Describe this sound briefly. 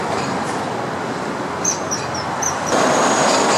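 Steady rumble of distant city traffic.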